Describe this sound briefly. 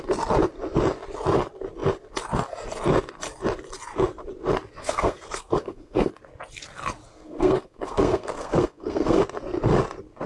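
Close-miked biting and crunching of small, hard, white ring-shaped sweets, with chewing.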